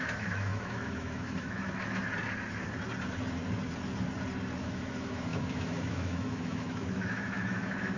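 Open safari game-drive vehicle's engine running at a low, steady pace as it creeps along a rough bush track.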